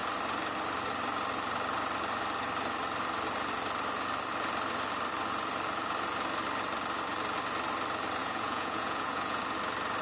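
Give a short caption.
Super 8 film projector running steadily: the even mechanical noise of its motor and film transport, picked up while the silent film was being copied.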